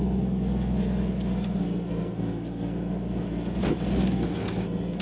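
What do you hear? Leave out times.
1992 Jeep Cherokee XJ's 4.0-litre inline-six, straight-piped from the catalytic converter back, heard from inside the cab with the front windows down.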